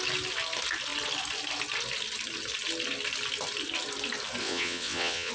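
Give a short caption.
Oil sizzling with a steady hiss and scattered crackles as small anchovy fritters (tortang dilis) shallow-fry in a nonstick pan.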